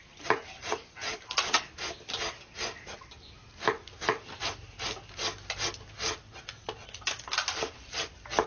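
Knife slicing lemongrass on a wooden chopping board: quick, sharp cutting strokes at about three a second.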